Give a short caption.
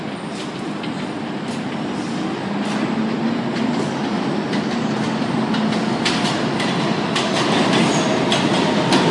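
R160 subway train approaching and pulling into an elevated station. It grows steadily louder.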